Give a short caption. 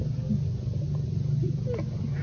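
Steady low engine hum.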